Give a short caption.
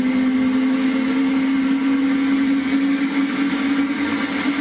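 Small DC motor spinning a plastic propeller on a toy airplane, a steady buzzing whine whose pitch creeps slowly upward.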